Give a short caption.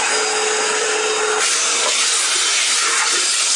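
CNC router spindle running steadily with a held whine while milling aluminium, muffled by its plywood enclosure.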